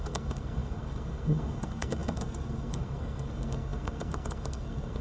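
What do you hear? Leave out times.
Typing on a laptop keyboard: irregular key clicks in quick clusters, over a steady low hum.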